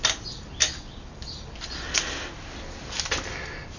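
A few sharp, light metallic clicks as camshaft bearing caps are handled and set onto the cam carriers of a Honda CB750 SOHC cylinder head.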